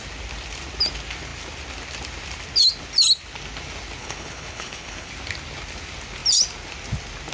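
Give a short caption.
A baby macaque giving short, high-pitched squeaks, about a dozen scattered through, over a steady patter of rain on leaves.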